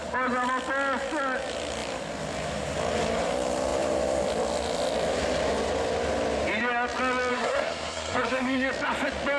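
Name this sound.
race car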